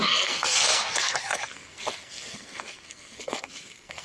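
A nickel-plated Smith & Wesson Model 59 pistol being drawn from a leather holster: about a second and a half of leather rubbing and scraping with a few light clicks, then quieter handling.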